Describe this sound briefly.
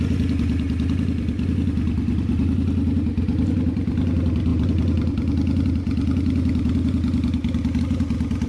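Harley-Davidson V-Rod Night Rod's liquid-cooled V-twin starting up.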